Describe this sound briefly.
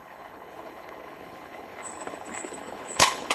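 ATV coming along a gravel driveway, growing steadily louder as it approaches, its tyres crunching on the gravel.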